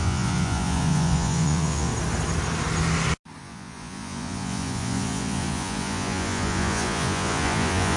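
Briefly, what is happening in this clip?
Road traffic passing.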